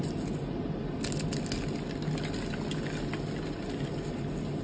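A block of reformed gym chalk being crushed in the hand. It crunches and crackles as it crumbles into powder. The crackling starts about a second in and is densest soon after, then thins out, over a steady low hum.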